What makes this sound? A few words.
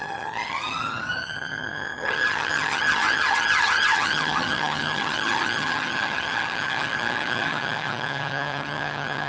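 siren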